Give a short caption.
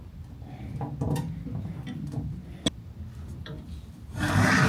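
Handling of a steel drill vise and workpiece: scattered light metal clicks and taps.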